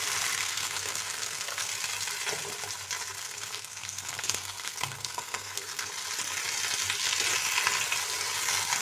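Green peas sizzling and crackling in hot oil in a kadhai with browned onions, just tipped in and being stirred: a steady frying hiss with fine crackles.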